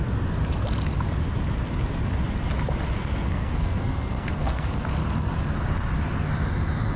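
Wind buffeting the microphone, a steady low rumble over the rush of the river, with a few faint clicks.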